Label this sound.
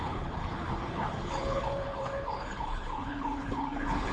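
siren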